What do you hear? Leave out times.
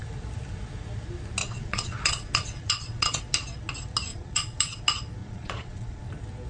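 A metal spoon clinks and taps against a bowl and a frying pan while sauce is spooned onto rice cakes in the pan.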